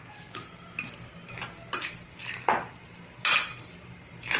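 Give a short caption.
Metal utensil clinking and scraping against a ceramic bowl while stirring small silverfish into beaten egg for an omelet.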